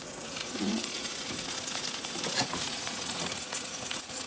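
Chicken wings sizzling and crackling in the air fry basket of a Ninja Foodi air fry oven at 400°F, near the end of their cook. A couple of light knocks come later on as the oven door is opened and the basket is slid out with tongs.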